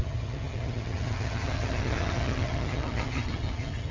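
A low rumbling noise with a hiss over it that swells over the first two seconds or so and then fades.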